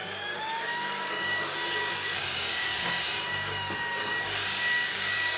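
Stick vacuum running on carpet, picking up sawdust: its motor whine rises as it spins up over the first second, then holds steady under the noise of the suction and the head on the carpet.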